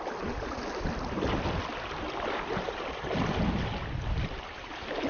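Fast-flowing river water rushing and splashing around a wading angler, with uneven low rumbling buffeting the microphone.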